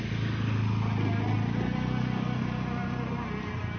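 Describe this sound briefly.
Small motor scooter engine passing by.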